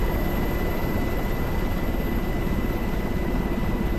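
Steady roar of jet aircraft engines: a deep rumble with a thin, steady high whine over it.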